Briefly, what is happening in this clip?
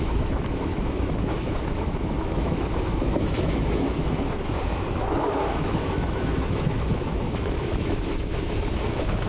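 Indian Railways express train running at speed, heard from the coach window: a steady, loud rumble and rush of the wheels on the rails, with scattered clicks.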